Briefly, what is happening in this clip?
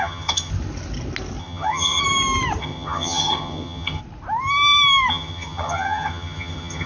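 Domestic cats meowing: about seven separate high-pitched meows that rise and fall in pitch.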